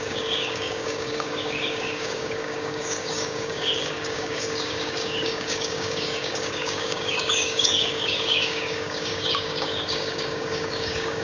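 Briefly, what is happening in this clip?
Birds chirping repeatedly over a steady hum, with light water sloshing as a fine net is worked through a shallow fish tank.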